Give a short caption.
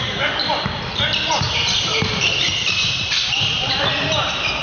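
Basketball dribbling and bouncing on a hardwood gym floor with many short sharp strikes, under constant voices from players and onlookers in a large gym hall.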